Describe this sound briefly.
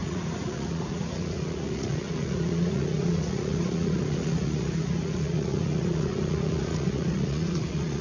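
A motor drones steadily with a low hum.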